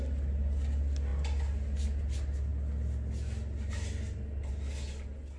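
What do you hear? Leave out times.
Steady low rumble of road traffic outside a window.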